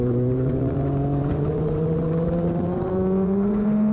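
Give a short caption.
Honda CBR600RR's inline-four engine running hard on track.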